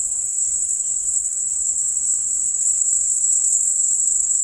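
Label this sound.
insect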